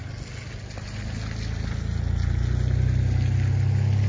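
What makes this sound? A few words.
vehicle engine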